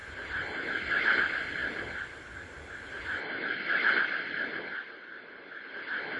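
A rushing hiss that swells and fades several times, with a low rumble underneath that drops away about halfway through.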